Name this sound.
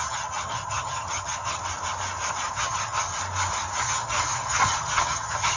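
knife on wood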